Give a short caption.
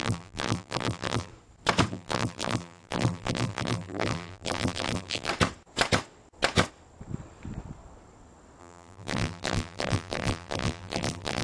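Upholstery staple gun firing staples through vinyl into a wooden console frame, in quick runs of two or three sharp shots with short pauses between.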